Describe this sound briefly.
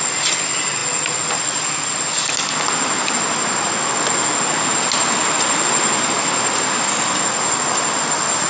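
Steady, high-pitched insect drone, one unbroken tone, with a few scattered sharp clicks.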